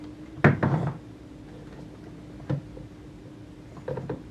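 Handling knocks and clicks as a multimeter's test probes and an 18650 lithium-ion cell are moved against the meter and a wooden tabletop: the loudest knock about half a second in, a lighter one midway and a few small taps near the end, over a faint steady hum.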